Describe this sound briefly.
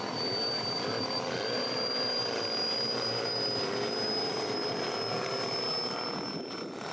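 Four-stroke boxer engine of a clipped-wing Cub RC model airplane running in flight, its drone swelling and fading a little as the plane moves across the sky. A thin high whistle runs over it, slowly rising in pitch.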